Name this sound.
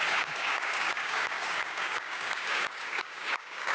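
applause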